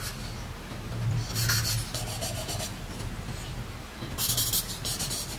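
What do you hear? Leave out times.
Charcoal stick drawn across drawing paper in a series of short strokes, a faint, dry scratching hiss that comes and goes.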